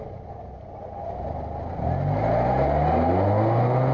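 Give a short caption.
UAZ-469 off-roader's engine revving up and held at high revs as it drives through deep mud.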